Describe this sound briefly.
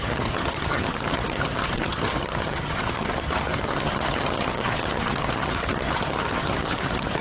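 Steady rain falling, a dense even patter of many individual raindrops hitting surfaces.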